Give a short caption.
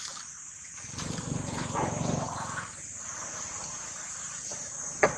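Steady high-pitched drone of insects.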